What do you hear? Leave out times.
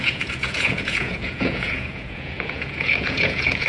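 A black spatula stirs and scrapes a butter and chocolate mixture in an aluminium pan on a gas stove.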